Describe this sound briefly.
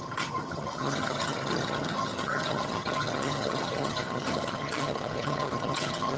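Electrolux heat pump condenser dryer running a cycle with a steady hum, while water poured into its open top trickles and splashes to test the drain pump.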